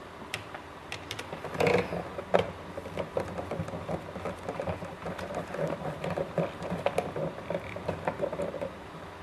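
Small irregular clicks and rattles of a screwdriver turning the brass terminal screws of an electrical outlet and of wires being handled at the terminals, with a louder clatter about one and a half seconds in.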